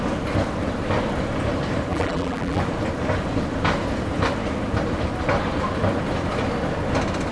A walk by an escalator to the platform of the metro station of line M3, a train is leaving, another escalator is audible. The old ones are faster in Budapest than in most cities.